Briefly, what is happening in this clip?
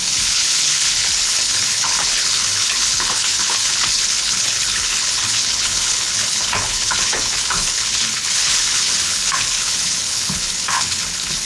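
Onions sizzling in hot oil in a frying pan, with a utensil scraping and clicking against the pan as they are stirred.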